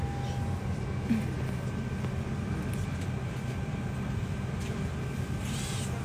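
Steady low rumble and hum of a parked airliner's cabin ventilation running, with a brief faint clatter about five and a half seconds in.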